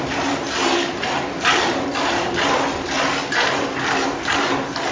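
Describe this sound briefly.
Milk squirting from a cow's teats into a steel pot during hand milking: a quick, even run of rhythmic hissing squirts.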